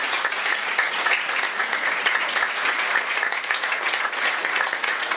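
Audience applauding loudly, many hands clapping in a dense, steady patter.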